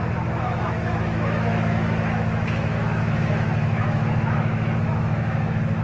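A live rock band's amplified guitars and bass holding a low, steady drone through the venue PA, with crowd noise mixed in.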